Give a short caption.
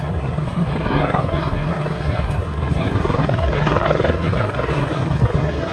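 Twin-engine Airbus Helicopters AS355 Écureuil 2 helicopter flying at a distance: a steady, continuous rotor beat from the main rotor and its two turbine engines.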